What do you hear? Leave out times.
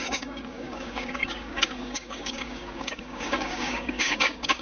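Close-up eating sounds: chewing pork ribs and glass noodles, with many small wet clicks and smacks, and chopsticks clicking against the plate and bowl. A steady low hum sits underneath.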